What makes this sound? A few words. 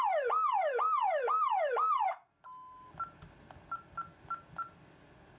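alarm siren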